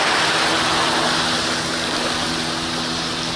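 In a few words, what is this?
sea waves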